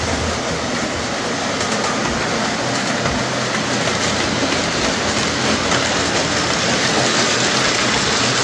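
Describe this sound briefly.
OO gauge model train running past on the layout track: a steady rushing rattle of wagon wheels on the rails over a low motor hum.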